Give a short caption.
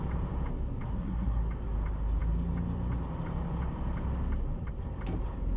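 Semi truck's diesel engine running steadily at low road speed, heard from the cab.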